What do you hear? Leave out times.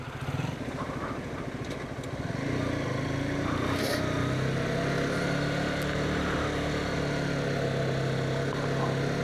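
Motorcycle engine running while riding.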